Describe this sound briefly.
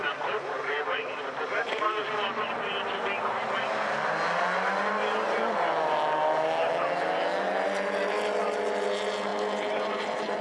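A pack of folkrace cars' engines revving hard as the heat gets under way.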